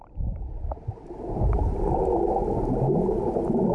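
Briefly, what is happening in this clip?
Muffled sloshing and gurgling of shallow sea water heard with the microphone underwater, a dull churning with the highs cut away.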